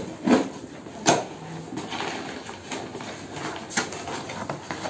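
Cardboard packaging being handled and opened by hand: rustling and scraping of cardboard and paper, with two sharp knocks about a second and a second in.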